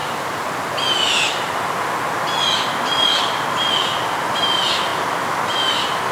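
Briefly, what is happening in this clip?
Himalayan bulbul calling.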